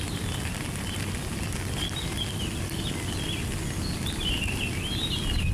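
Light rain pattering on a lake's surface under a steady outdoor hiss, with a small bird chirping and twittering from about two seconds in, busiest near the end. Low wind rumble on the microphone swells just before the end.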